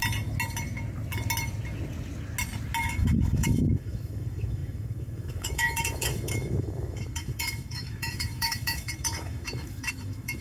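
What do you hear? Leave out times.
Small bells on grazing water buffalo clinking irregularly as the animals move, over a low, steady wind rumble.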